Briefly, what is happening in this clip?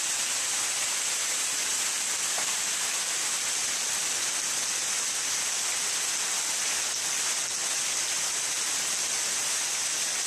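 Heavy downpour: a steady hiss of rain falling on pavement, a driveway and a lawn.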